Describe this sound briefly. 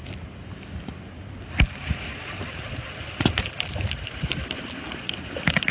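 Handling noise of a spinning rod and reel held close to the microphone.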